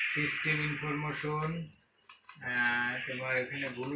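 A steady high-pitched chirping that pulses several times a second, with a person's low voice heard in two stretches beneath it.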